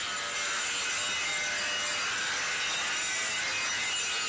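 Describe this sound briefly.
Corded angle grinder with a cut-off disc cutting through an aluminum loading ramp.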